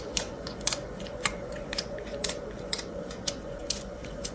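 Fingertips poking and pressing into soft slime dusted with gold powder, giving faint, irregular little clicks and pops.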